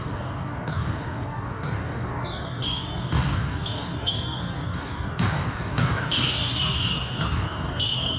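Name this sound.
basketball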